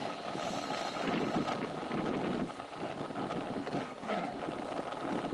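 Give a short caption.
Airbus A321-231's IAE V2500 jet engines running at taxi power, a steady high tone over a low rumble, with wind buffeting the microphone in gusts.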